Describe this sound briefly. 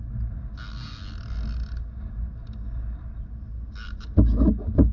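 A kayak on open water: a low rumble of wind on the microphone with water washing against the hull.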